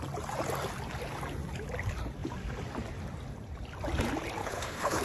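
Motorboat's engine running with a low, steady hum under wind and water noise.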